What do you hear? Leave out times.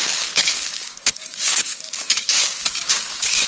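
Dry leaf litter and soil crackling and rustling as hands scrape at the ground around a young cassava plant. The sound is a run of short, irregular scratches.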